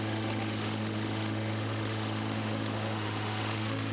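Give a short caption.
Gas-engine plate compactor running steadily as it vibrates over a gravel base, compacting it: a constant engine hum with a rattling plate.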